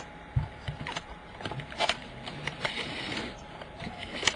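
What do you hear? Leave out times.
Clicks and knocks of things being handled.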